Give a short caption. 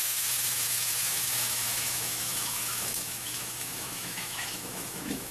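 Water poured into a hot frying pan just used to sear a roast, hissing and sizzling loudly as it flashes to steam.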